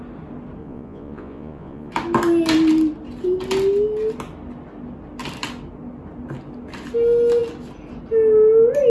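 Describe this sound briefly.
Bundles of thin wooden counting sticks clicking and clattering as they are picked up and set down in a plastic tray, in scattered taps and short rattles. A child hums a few short, level notes between the clicks.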